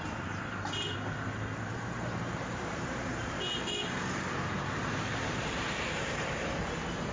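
Steady hum of city road traffic with short high-pitched vehicle horn toots: one about half a second in and two quick toots around three and a half seconds in.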